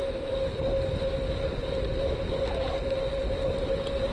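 Cyclocross bike rolling on pavement at a steady pace: an even tyre hum over a low road rumble.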